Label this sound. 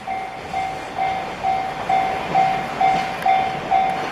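freight train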